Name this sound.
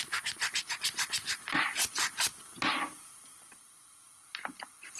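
computer mouse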